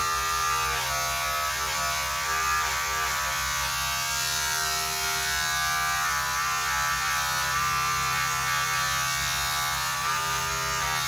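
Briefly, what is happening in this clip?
Electric hair clippers running with a steady buzz as they shave the side of a head.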